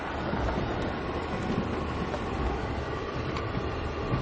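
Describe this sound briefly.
All-wheel-drive Hyundai diesel driving across a rough, flooded stretch of dirt road: a steady rumble of tyres and suspension.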